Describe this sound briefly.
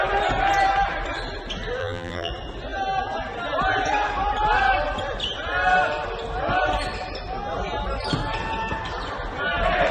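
Basketball dribbling and bouncing on a hardwood gym floor, with players' and spectators' shouts echoing in a large hall.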